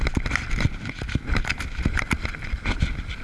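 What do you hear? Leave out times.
Skis scraping and chattering over firm, chopped-up snow on a fast, steep descent, with many sharp scrapes and clicks over a low rumble of wind buffeting the camera's microphone.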